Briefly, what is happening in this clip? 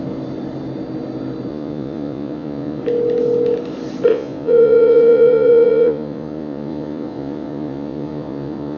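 Smartphone on speaker placing a call.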